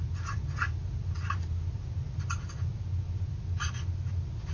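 Marker pen writing, short scratchy strokes in quick little runs with pauses between, over a low steady hum.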